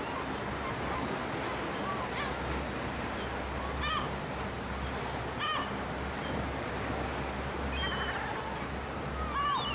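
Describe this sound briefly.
Outdoor ambience of a steady hiss, with faint high chirps.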